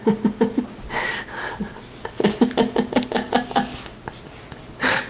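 Stifled, breathy giggling in short rapid bursts: one run at the start and a longer run in the middle, with audible breaths between.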